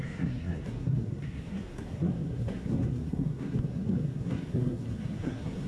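Outdoor ambience of a large mass of marathon runners: a steady, busy hubbub of footfalls and distant voices with no clear words.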